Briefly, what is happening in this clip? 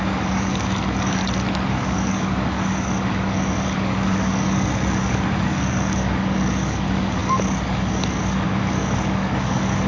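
Outdoor field ambience.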